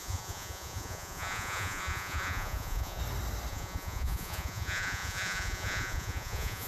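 A crow cawing several times, with three short caws in quick succession a little past the middle. Just before them comes a single low thump.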